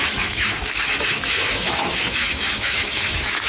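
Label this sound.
rasp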